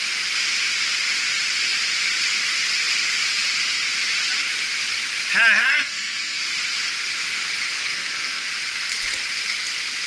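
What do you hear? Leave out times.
Fast stream water rushing over rocks, a steady hiss.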